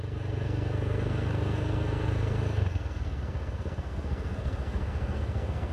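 Small motorcycle engine running at a steady low road speed, with wind and road noise. A steady engine note holds for about three seconds, then gives way to a rougher, noisier rumble.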